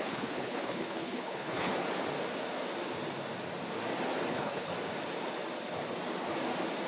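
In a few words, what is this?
rowing machine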